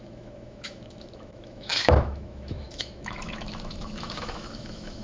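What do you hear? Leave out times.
Sparse wet mouth and eating sounds, sucking and smacking, with scattered soft clicks.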